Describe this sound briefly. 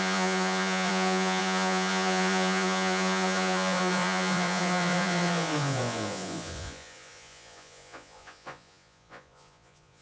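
Corded 5-inch random orbital sander with a 220-grit disc, sanding down freshly applied gelcoat on a fiberglass boat hull.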